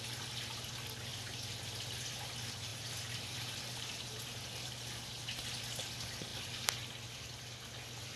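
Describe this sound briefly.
Water trickling and splashing steadily into a koi pond, over a steady low hum.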